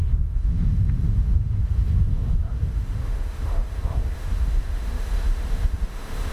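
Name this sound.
golf club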